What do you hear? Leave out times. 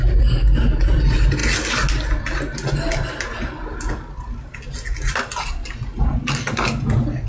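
Hands handling clear plastic cups and working white slime: scattered clicks, taps and small sticky pops.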